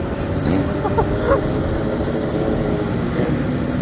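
Motorcycles riding in a group: a steady engine drone under a heavy, even rumble of wind on the microphone, with a couple of brief rises in engine pitch about a second in.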